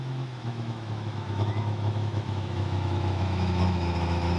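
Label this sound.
pulling truck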